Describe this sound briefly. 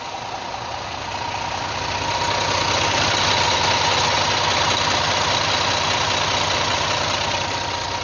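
Cummins 10.8-litre diesel of a Peterbilt 320 truck idling steadily with the cab tilted forward and the engine bare, a steady whine above the engine note.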